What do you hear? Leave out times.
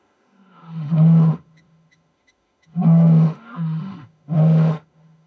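Lion roaring.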